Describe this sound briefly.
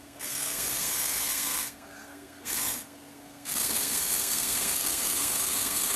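Lego Technic motorised stand whirring in start-stop runs, its electric motor and plastic gears turning the model on it. There are four runs.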